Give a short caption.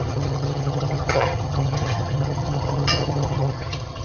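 Raw mutton pieces dropping from a steel bowl into wet masala in a pressure cooker: soft wet plops and splashes with a few light metal clicks.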